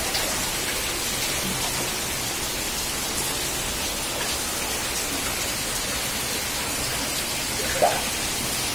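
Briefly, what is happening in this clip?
Heavy monsoon rain falling, heard as a steady, even hiss.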